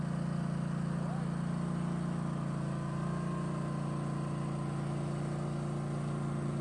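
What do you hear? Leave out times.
Cub Cadet zero-turn mower's Kohler 22 hp engine running steadily and loudly.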